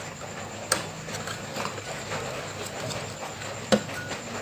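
Small clicks and taps of a 2SC2577 power transistor being handled and pressed into place against an aluminium heatsink on an amplifier board. Two sharper clicks stand out, about half a second in and a louder one about three seconds later.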